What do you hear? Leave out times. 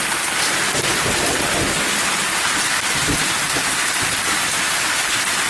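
Steady rain falling.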